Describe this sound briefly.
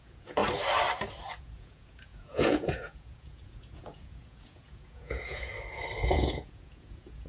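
Eating the last noodles and broth of a bowl of tonkotsu ramen.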